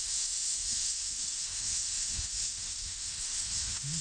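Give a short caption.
Ground beef in enchilada sauce sizzling steadily in a skillet over a campfire, while a metal fork stirs it and clicks and scrapes against the pan.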